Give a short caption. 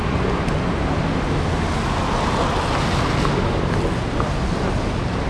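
Steady city street traffic: a constant low engine hum with tyre and road noise from passing vehicles.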